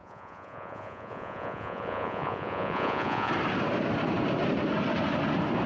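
Three MiG-29 jet fighters flying past in formation: jet engine noise growing louder over the first three seconds, then holding loud.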